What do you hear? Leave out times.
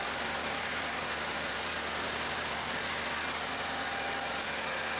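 A small engine or motor running steadily.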